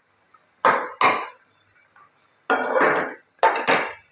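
A metal ladle knocking and scraping against the side of a metal cooking pot while stirring water into a taro curry: a handful of short clanks with a longer scrape in the middle.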